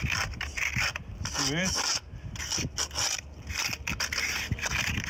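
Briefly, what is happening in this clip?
A nail set in a small wooden board scraping through fresh mortar joints between bricks, raking them out in many short, repeated scraping strokes.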